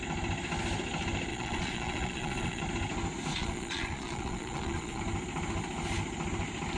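Swaraj 735 FE tractor's three-cylinder diesel engine idling steadily, with a couple of short sharp clicks about halfway through.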